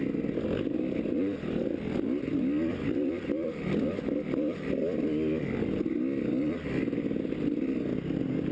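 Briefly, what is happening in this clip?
Enduro dirt bike engine heard from the bike being ridden, revving up and down over and over as it climbs and picks its way along a rough dirt trail.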